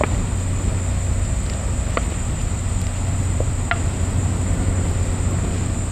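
A steady high-pitched insect drone over a low rumble of a handheld camera being carried. A few light clicks and taps are heard, the sharpest about three and a half seconds in.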